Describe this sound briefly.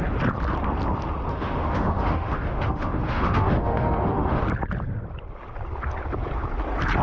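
Wind buffeting an action camera's microphone over rushing water and splashes while surfing, a loud, continuous rumble with short dips and a few sharp splashes.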